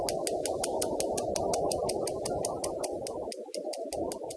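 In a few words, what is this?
bicycle freewheel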